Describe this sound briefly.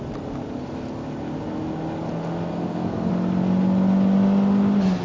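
Toyota MR2 Turbo's turbocharged four-cylinder engine heard from inside the cabin under hard acceleration on track.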